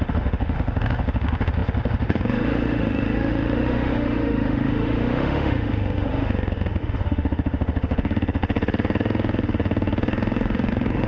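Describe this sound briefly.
Cagiva W16 enduro motorcycle engine running while riding a dirt trail, its revs rising and falling with the throttle.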